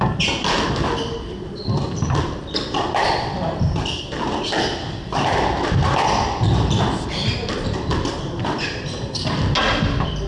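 Squash rally: the ball struck by rackets and knocking off the court walls in a string of sharp smacks, the loudest about nine and a half seconds in, with voices murmuring behind.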